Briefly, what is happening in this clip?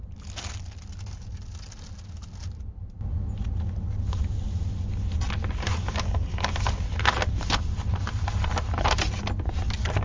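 Thin clear plastic packaging crinkling and crackling in irregular bursts as it is handled and opened.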